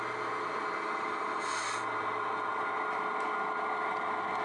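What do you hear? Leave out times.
Model train running on the layout: a steady mechanical hum.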